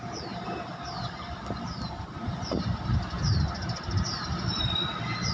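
A bird calling over and over, a short high note that falls in pitch, about one and a half times a second, over a low rumble.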